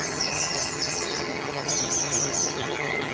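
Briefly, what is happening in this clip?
Several songbirds singing in a dawn chorus.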